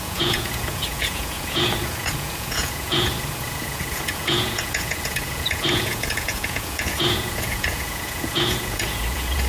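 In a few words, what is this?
chick pecking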